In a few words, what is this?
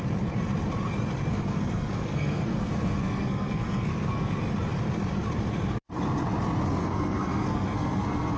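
car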